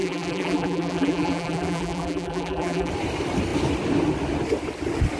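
Small sea waves washing and splashing against shoreline rocks in a steady hiss, with some wind rumble on the microphone.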